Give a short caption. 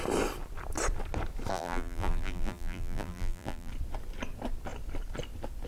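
Close-miked chewing and biting of spicy gopdori-tang stew with chewy beef intestine and noodles: wet mouth clicks and smacking.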